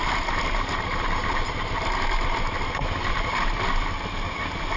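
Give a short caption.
Motorcycle riding a rough dirt track: the engine runs steadily under wind and tyre noise, with scattered sharp knocks from the bumps.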